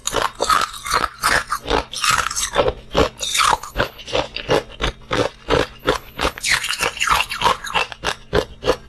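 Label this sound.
ice chewing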